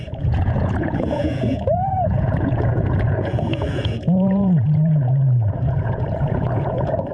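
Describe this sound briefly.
Scuba diver breathing through a regulator, heard through an underwater camera.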